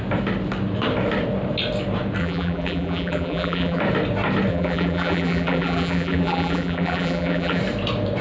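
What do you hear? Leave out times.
Close-up eating sounds: irregular wet lip smacks and chewing of rice and fried vegetables eaten by hand, with fingers now and then working the food on the plate.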